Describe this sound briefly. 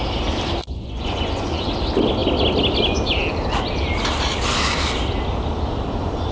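Songbirds singing in a pine forest, repeated short trilled phrases, over a steady low background rumble.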